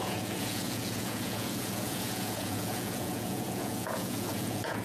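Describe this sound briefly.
Butter sizzling and bubbling in melted sugar in a frying pan, stirred with a wooden spatula.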